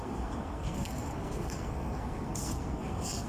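Steady low outdoor background rumble with scattered light rustles and clicks close to the microphone, as fabric brushes the phone.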